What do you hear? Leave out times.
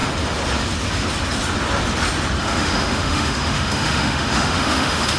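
A train running past with a steady low rumble and wheel noise.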